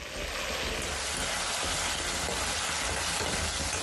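Pieces of meat sizzling in hot oil in a metal pan, stirred with a spatula that clicks and scrapes against the pan now and then. The sizzling starts at the very beginning and swells over the first second.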